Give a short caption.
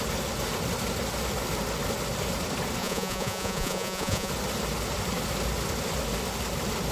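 Water pouring over a small concrete weir into a narrow channel: a steady, unbroken rushing noise with no change in level.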